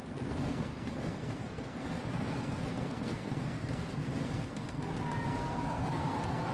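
Festival fireworks (vedikettu) going off in a continuous barrage of explosions, merging into a deep, steady rumble with crackling through it.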